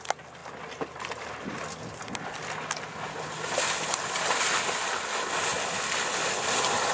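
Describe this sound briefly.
Outboard motor of a small inflatable boat running steadily, with water rushing and splashing against the hull.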